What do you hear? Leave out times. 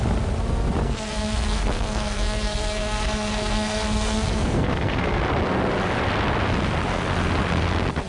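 DJI quadcopter drone's motors and propellers buzzing, picked up by the drone's own microphone along with wind noise.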